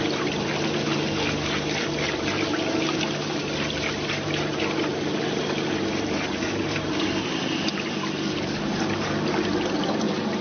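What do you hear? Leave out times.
Sesame washing machine running: its paddle shaft churns water in the stainless steel trough over a steady motor hum, with water splashing and pouring.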